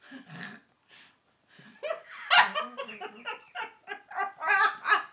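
A woman laughing in a run of repeated bursts as a puppy plays with her, starting about two seconds in and getting quicker and more even near the end.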